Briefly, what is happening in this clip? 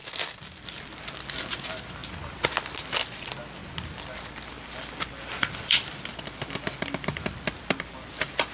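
Cellophane shrink-wrap being picked at, torn and crinkled off a CD jewel case. Scattered clicks and taps come first.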